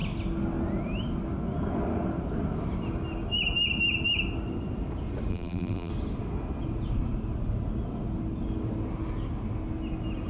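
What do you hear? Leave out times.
Small birds calling in the tree.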